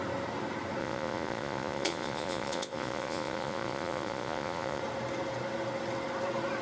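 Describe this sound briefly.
Metal lathe running with a steady hum, its four-jaw chuck turning a truck drive-shaft yoke being trued against a dial indicator.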